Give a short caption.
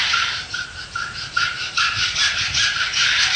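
Hacksaw cutting through PVC drain pipe.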